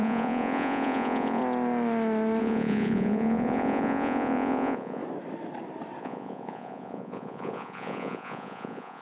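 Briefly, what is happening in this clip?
Rally car engines revving hard, their pitch climbing and dropping again and again through gear changes and lifts off the throttle.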